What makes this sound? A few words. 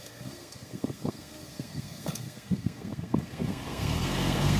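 tractor engine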